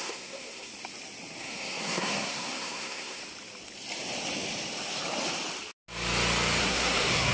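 Open-sea water lapping and splashing, swelling and easing. After a sudden cut about five and a half seconds in, a small boat engine runs steadily.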